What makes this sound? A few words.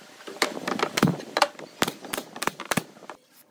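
nail gun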